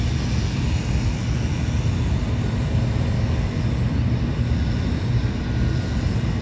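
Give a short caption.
Steady low rumble of distant engine noise, with a faint even hum over it.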